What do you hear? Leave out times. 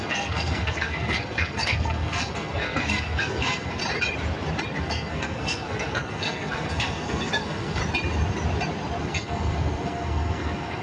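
Passenger coaches rolling past at close range, steel wheels clicking and clanking over rail joints and points.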